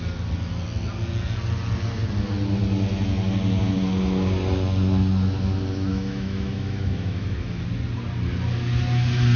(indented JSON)
{
  "title": "Silverstone Circuit, Towcester, UK - british motorcycle grand prix 2019 ... moto three ... fp1 ...",
  "date": "2019-08-23 09:00:00",
  "description": "british motorcycle grand prix 2019 ... moto three ... free practice one ... inside maggotts ... some commentary ... lavalier mics clipped to bag ... background noise ... the disco in the entertainment zone ..?",
  "latitude": "52.07",
  "longitude": "-1.01",
  "altitude": "157",
  "timezone": "Europe/London"
}